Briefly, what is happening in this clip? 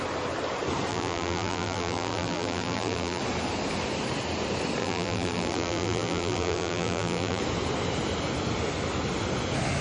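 Shallow rocky river rushing and rippling over stones in a steady wash of water noise.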